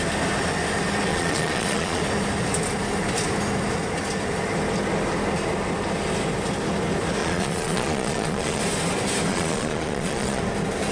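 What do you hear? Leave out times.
Freight train passing close by: several diesel locomotives run past with a steady engine rumble, their wheels clicking over the rail joints.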